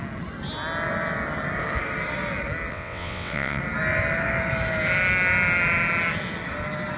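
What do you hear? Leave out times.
A flock of sheep bleating, many calls overlapping one another.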